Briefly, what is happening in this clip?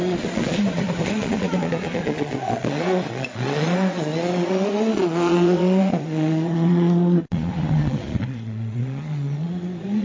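Rally car engine revving hard, its pitch climbing and dropping over and over as it accelerates, shifts and brakes through a series of bends on a special stage.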